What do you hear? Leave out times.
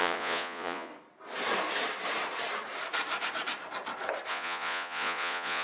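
Edges of a thin aluminium sheet (a 0.032-inch false-spar blank) being dressed by hand, with rasping back-and-forth strokes. The first strokes are longer and slower.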